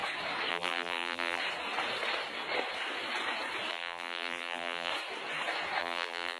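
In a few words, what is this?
water stream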